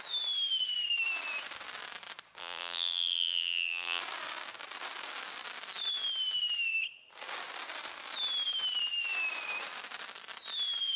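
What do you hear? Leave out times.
Whistling fireworks going off one after another, about eight in a row, each a falling whistle over a crackling hiss.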